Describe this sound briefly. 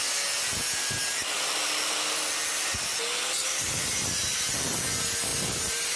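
Angle grinder with a cut-off disc running and cutting through the sheet-steel drive bay cage of a rack-mount server case. The steady grinding noise carries a motor whine that sags and recovers a few times.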